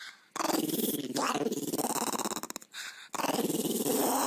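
A small white long-haired dog growling in two long, rattling growls, with a short break about three seconds in.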